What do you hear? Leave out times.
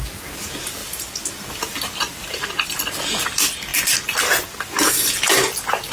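Close-miked eating sounds of noodles with melted cheese: quiet chewing.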